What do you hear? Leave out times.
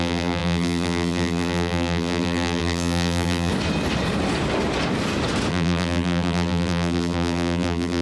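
Long freight train of covered goods wagons rolling past on a curve: a steady rumble with wheels clattering over the rail joints and thin squealing tones from the wheels.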